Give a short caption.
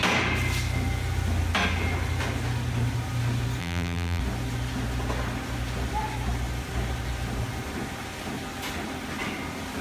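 Steel parlour gates and pipework clanking.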